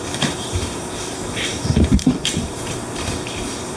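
A few dull thumps and light knocks in a quiet room, the loudest a quick cluster of thumps about two seconds in.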